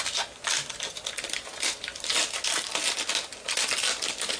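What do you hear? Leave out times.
Gold foil wrapper of a Panini Plates & Patches football card pack being torn open and crinkled by hand.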